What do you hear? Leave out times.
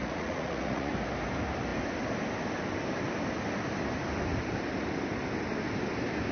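Steady rushing roar of a fast river in flood pouring over rapids, with wind buffeting the microphone.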